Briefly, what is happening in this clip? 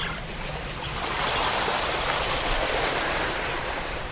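Sea surf washing in and drawing back in slow swells.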